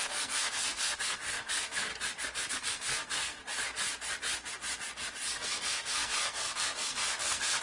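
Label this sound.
sanding sponge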